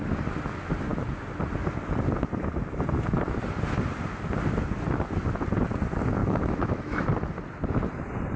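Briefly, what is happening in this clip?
Seawater washing across a ship's deck and waves breaking over the side, splashing and sloshing unevenly, with heavy wind rumbling on the microphone.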